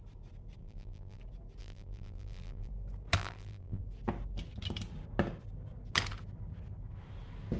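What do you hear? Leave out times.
Stationery being put into a zippered cloth pouch by hand: a small cardboard box of staple pins, a plastic glue stick and a highlighter are dropped in and knock against a metal stapler. There are about five sharp clacks, with light handling noise between them.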